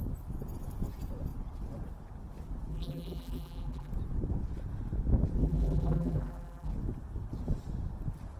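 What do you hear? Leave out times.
Wind buffeting a phone microphone in gusts, with footsteps crunching on a gravel path.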